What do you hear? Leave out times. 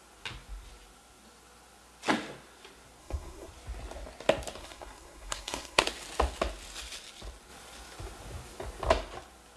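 Hands opening a box of baseball trading cards and a card pack: plastic wrapper crinkling and tearing, with cardboard and card-handling rustles.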